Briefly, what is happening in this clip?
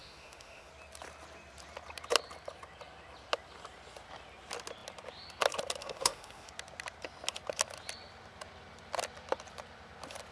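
Irregular sharp clicks and knocks of a camcorder being handled close to the microphone, over a faint steady hum. A few short, falling bird calls come through faintly.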